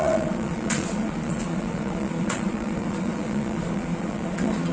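A hair straightener (flat iron) being worked through a strand of hair: one sharp click with a short ring near the start, then a few fainter clicks, over a steady low hum.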